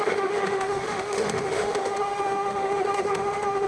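Razor electric youth quad's motor and chain drive running with a steady, even-pitched whine as it rides across grass; really loud.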